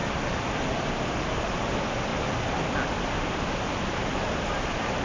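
Heavy monsoon rain in a steady, loud downpour: one even hiss without breaks or separate drops, picked up on a webcam microphone.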